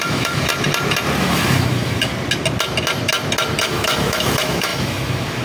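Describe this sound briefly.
Rapid metal-on-metal hammering: a steel pipe striking a T-wrench welded onto a Honda Vario 125 FI's inner final-drive bearing, to knock the bearing out of its housing.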